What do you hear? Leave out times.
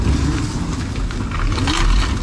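Electric tricycle's motor whining up and down in pitch as it pulls away, after a few clicks from handling the vehicle, with strong wind rumbling on the microphone.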